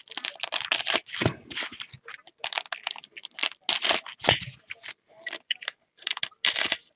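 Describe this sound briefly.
Gloved hands tearing open and crinkling the wrappers of 2018 Panini Unparalleled Football card packs: quick, irregular crackles.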